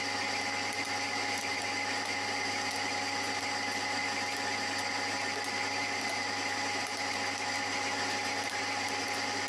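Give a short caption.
Warco GH-1330 gear-head lathe running a cut with a carbide insert at a raised feed: a steady gear whine and motor hum, with the motor loaded a little but not slowing.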